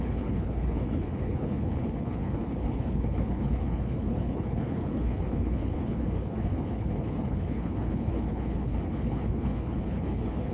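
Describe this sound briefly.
Steady roar of an Airbus A320's IAE V2500 turbofan engines and rushing air, heard from inside the cabin beside the wing during the descent.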